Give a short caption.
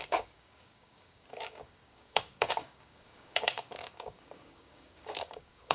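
Torque wrench ratcheting as the ignition coil nuts are tightened to 10 newton metres.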